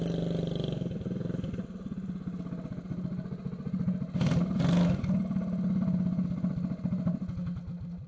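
Minibike's small single-cylinder engine running rough and loud, revved up briefly around the middle, then shut off about a second before the end.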